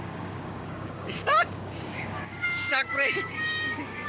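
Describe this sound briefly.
Diesel engine of a rice combine harvester bogged in paddy mud, running steadily.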